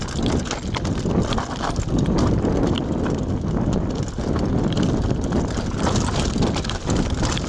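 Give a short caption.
Downhill mountain bike riding fast over a loose rocky trail: a continuous clatter of tyres on stones and the bike rattling over the bumps.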